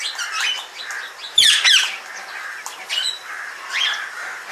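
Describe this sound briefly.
Indian ringneck parakeet calling in loud, harsh squawks.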